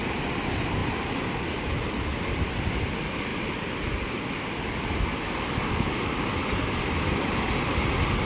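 Ocean surf washing steadily onto a sandy beach, with wind gusting on the microphone.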